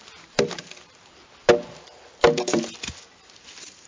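Hatchet chopping into a short round of wood: three sharp strikes about a second apart, the third followed by a brief crackle as a thin board splits away.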